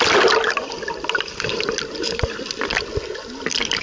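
Sea water splashing over the camera as it goes under the surface, then muffled underwater gurgling with scattered clicks.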